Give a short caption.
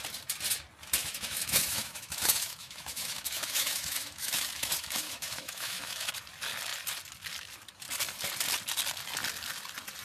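Aluminium foil crinkling and crackling in irregular bursts as hands fold it over a pizza and press it into a tight parcel.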